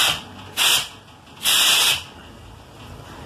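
Pressurised CO2 hissing out of a Cornelius (corny) keg post as its new poppet valve is pressed open with a stick: four short hisses, the last one the longest. The valve opens cleanly when pressed.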